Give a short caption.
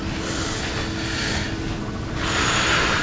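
Two people breathing deeply in a counted breathing drill.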